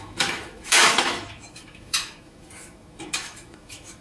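Sheet-metal I/O shield being pressed into the rear opening of a steel computer case: a string of sharp metal clicks and clacks, the loudest about a second in, then a few fainter ones spaced out.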